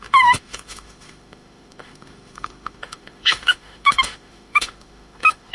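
A pet animal giving short, high-pitched calls that bend in pitch, a couple near the start and a run of them over the last few seconds, with a quiet stretch in between.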